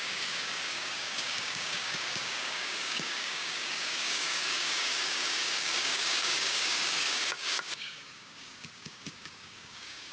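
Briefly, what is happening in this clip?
Steady outdoor hiss.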